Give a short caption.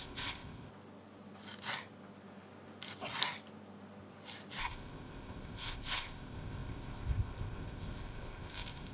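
A kitchen knife slicing into raw steak on a wooden cutting board.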